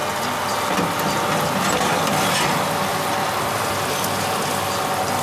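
Oven being opened and a baking dish taken out from under the grill: a few knocks and clatters of metal about one, two and two and a half seconds in, over a steady hum.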